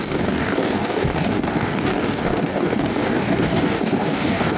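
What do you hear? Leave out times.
A dense barrage of fireworks and firecrackers going off all at once, countless pops and bangs blending into one steady crackle that never lets up.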